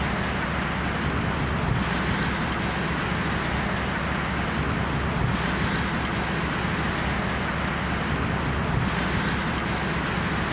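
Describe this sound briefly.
A boat's engine running steadily, with a low hum under the rush of water.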